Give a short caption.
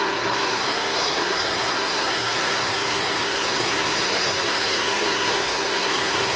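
Bombardier Challenger business jet's twin rear-mounted turbofan engines running at taxi power.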